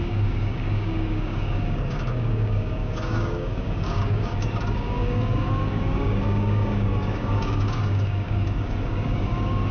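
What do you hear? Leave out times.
Fendt 724 Vario tractor's six-cylinder diesel running steadily under load as it pushes a front snow plow. A low drone carries a whine that drifts up and down in pitch, with short clicks and scrapes now and then.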